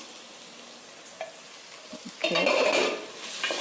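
Diced carrot, potato and onion frying in oil in a stainless steel pot just uncovered: a faint sizzle, then a loud scrape and clatter of a spoon stirring against the pot about two and a half seconds in. After that the sizzle grows louder.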